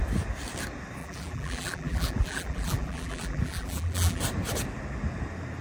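Paper shop towel rubbing and wiping a rusty threaded steel pipe fitting clean, in a run of short, irregular rubbing strokes.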